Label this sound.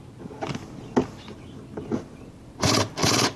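electric starter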